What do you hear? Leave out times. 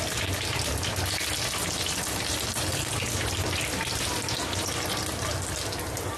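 Hot oil sizzling and crackling around chicken money bags, spring roll wrapper pouches deep-frying in a kadhai.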